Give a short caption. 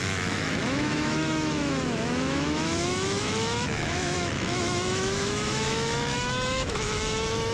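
Kawasaki ZX-25R inline-four, bored up to 300cc, pulling away and accelerating hard through the gears. Its revs dip and rise as it moves off.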